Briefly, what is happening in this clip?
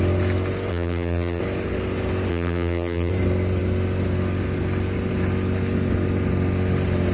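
Boat engine running steadily with a low, even hum.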